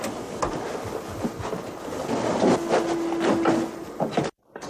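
Shuffling movement and light knocks as a wooden cabin door is opened, with a short steady squeak about three seconds in. The sound cuts off suddenly near the end.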